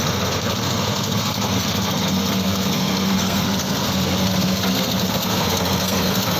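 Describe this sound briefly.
Claas tracked combine harvester running steadily while cutting paddy: a continuous diesel engine drone with the clatter of its working machinery.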